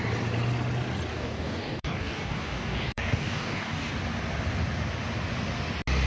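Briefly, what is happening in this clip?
Street traffic noise.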